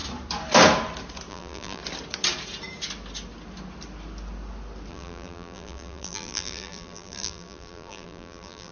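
Stainless-steel roll-top bread bin being pushed open by a parrot's beak: a few light metallic clicks, then one sharp clank about half a second in as the lid rolls back. After that, faint small clicks and rustles as the bird handles a ring-shaped bread roll.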